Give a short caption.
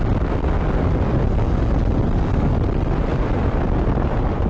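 Wind rushing over the microphone at speed, mixed with the parallel-twin engine of a Royal Enfield Continental GT 650 pulling hard in gear, its pitch climbing slowly.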